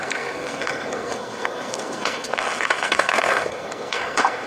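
Skateboards clacking on the ground: a few sharp clacks, then a dense cluster with wheels rolling in the middle, and one loud clack near the end.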